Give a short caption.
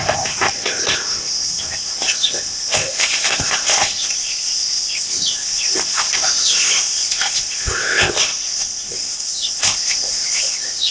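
Freshly caught fish flopping on the grass and being grabbed by hand.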